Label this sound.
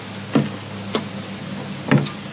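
woodpecker pecking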